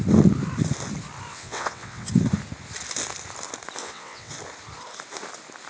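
Footsteps on dry grassy ground and brush as someone walks with the camera, with low bumps near the start and about two and a half seconds in, and a few short clicks.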